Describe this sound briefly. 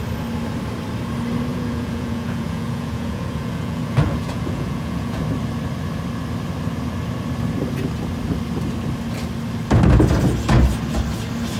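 Rear-loader garbage truck running.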